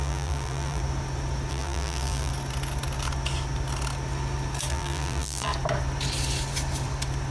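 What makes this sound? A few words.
scissors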